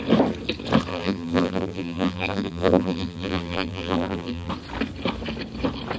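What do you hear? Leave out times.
Close-miked wet chewing and lip-smacking of someone eating corn on the cob.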